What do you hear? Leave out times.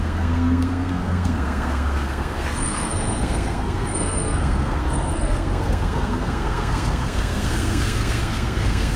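City street traffic: cars and buses running past, with tyres hissing on the wet road and a steady low rumble of engines.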